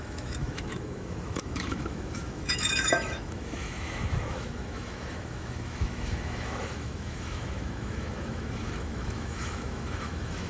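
Wind rumbling on the microphone, with a few knocks of tools and stone. The loudest is a ringing metallic clink about three seconds in.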